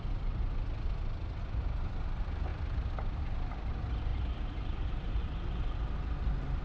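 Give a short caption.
City street traffic: a steady low rumble of vehicles, buses among them.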